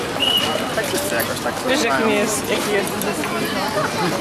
Poznan, Park Solacki - Sunday Market
a hip market on a Sunday morning organized in Sołacki Park. a very crowded and dynamic place. A few stalls with eco vegetables, various cuisine, organic foods, fruit preserves, bakers, coffee places, Chinese medicine and other quirky services. a trailer power transformer trembling with deep drone all over the place.
Poznan, Poland